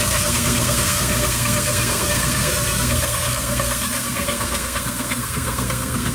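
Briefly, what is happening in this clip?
Electrolux Turbo top-loading washing machine spinning its basket during the rinse: a steady motor hum under a hiss.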